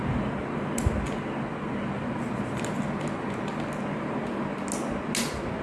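Steady background hiss and low hum of a small room, with a few light, sharp clicks and ticks scattered through it, the clearest near the end, such as small items being handled.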